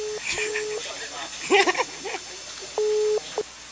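Telephone ringback tone from a smartphone's loudspeaker while an outgoing call rings unanswered: a steady low beep in a double ring, two short tones close together and then a pause of about two seconds before the next. A voice breaks in briefly between the rings.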